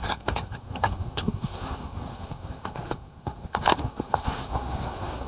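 A clear plastic water bottle being handled and its screw cap twisted open: a run of faint crinkles and small clicks, with a few sharp, louder clicks about three and a half seconds in.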